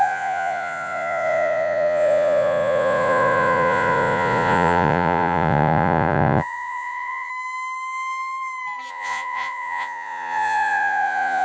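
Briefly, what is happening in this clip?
Fire truck sirens wailing. A siren's pitch falls away slowly.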